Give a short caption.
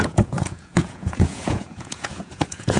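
A knife cutting and scraping at a mailed shipping package: irregular scrapes, knocks and packaging rustle.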